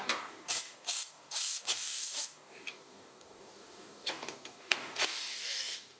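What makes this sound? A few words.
cordless drill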